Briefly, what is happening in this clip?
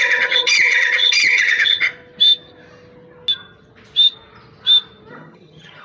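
Grey francolin calling: two bouts of fast, repeated shrill notes.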